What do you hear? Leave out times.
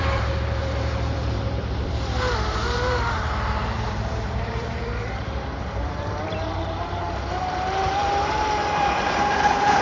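Pro Boat Blackjack 42 RC catamaran's brushless electric motor whining as the boat runs at speed, the pitch wavering with the throttle.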